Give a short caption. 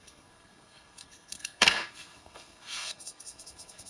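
Scissors cut a thin spool thread.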